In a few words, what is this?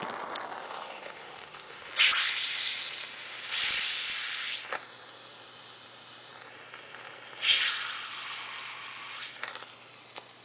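match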